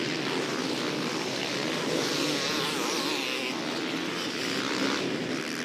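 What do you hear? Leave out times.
Several motocross bikes racing together, their engines revving up and down continuously, with many overlapping rising and falling whines.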